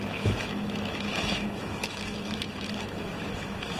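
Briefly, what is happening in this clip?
Rustling and crinkling of a nylon stuff sack being opened and rummaged through by hand.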